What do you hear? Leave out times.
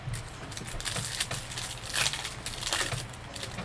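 Crinkling and rustling of trading-card packs and cards being handled, in a string of short irregular rustles.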